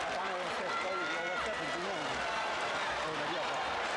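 Large stadium crowd cheering and shouting, many voices calling out at once over a constant din.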